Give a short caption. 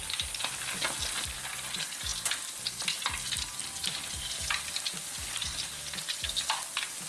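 Peyek (rice-flour and wet-anchovy crackers) sizzling and crackling steadily as they deep-fry in hot oil in an aluminium wok, with a slotted spatula stirring and pressing them in the oil.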